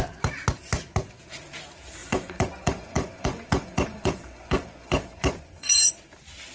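A metal bar beating the tread of a motorcycle's tubeless tyre, about three or four blows a second, in two runs with a pause about one and a half seconds in; the beating spreads freshly added sealant evenly inside the tyre. A short ringing metallic clink comes near the end.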